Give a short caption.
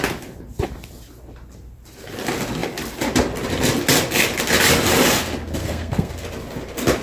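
Gift wrapping paper being torn and ripped off a box.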